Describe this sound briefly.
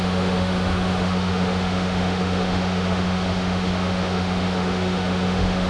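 A steady electric hum with a constant airy hiss underneath, like a small motor such as a fan running.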